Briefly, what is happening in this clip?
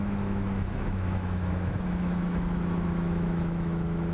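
BMW E12 M535i's straight-six engine at racing speed, heard from inside the stripped cabin.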